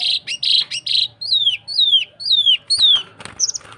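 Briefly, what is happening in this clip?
Cucak kinoi (blue-masked leafbird) calling in close-set 'tembakan' bursts: a fast run of short, sharp downslurred whistles.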